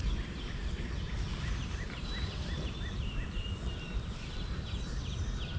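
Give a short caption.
Wild songbirds chirping and trilling in short phrases over a steady low outdoor rumble.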